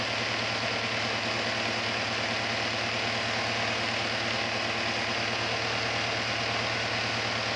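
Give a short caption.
Small plastic electric desk fan running steadily: an even rush of air from the blades over a low motor hum, with no change in level.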